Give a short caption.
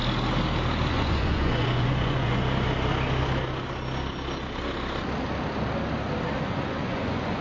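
Street traffic noise and idling engines of the fire trucks and other emergency vehicles at the scene, with a steady low engine hum throughout.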